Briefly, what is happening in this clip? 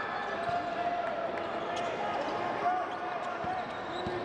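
A basketball being dribbled on a hardwood gym court during play, with voices in the hall throughout.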